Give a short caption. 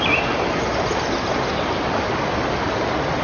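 Small waterfalls and an alpine brook running steadily.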